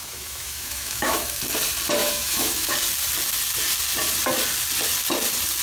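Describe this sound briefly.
A few light knocks.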